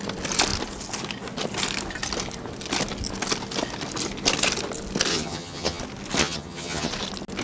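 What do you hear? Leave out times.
Several people's footsteps crunching on railway track ballast.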